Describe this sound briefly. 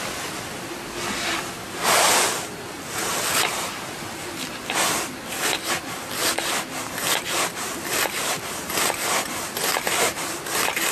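Camp gear being handled: rustling and sharp knocks as things, including a folding knife, are set down on a wooden cutting board.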